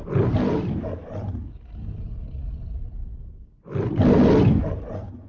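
A loud, rough roar in repeated bursts. Two long bursts come near the start, then a weaker stretch, then another strong burst about three and a half seconds in.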